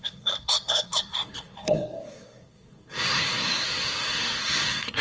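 Cork stopper of a Westward single malt whiskey bottle squeaking as it is twisted out of the glass neck, a quick run of short squeaks ending in a sharp pop with a brief ring about two seconds in. Then a long steady sniff at the open bottle, and a second, louder one near the end.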